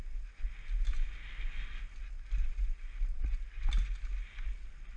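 Mountain bike riding fast down a dirt singletrack: wind buffeting the microphone as a steady low rumble, tyres hissing over dirt and dry leaves. A few sharp clacks from the bike over bumps, the loudest a little under four seconds in.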